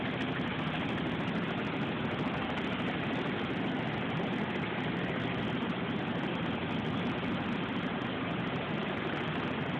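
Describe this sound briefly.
Boeing Vertol tandem-rotor helicopter running, its turbines and two rotors making a loud, steady drone.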